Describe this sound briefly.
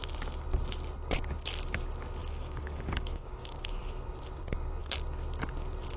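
Blocks of red-glitter gym chalk being crushed and crumbled by hand into a plastic tub: irregular dry crackles and crunches of breaking chalk, over a steady low rumble.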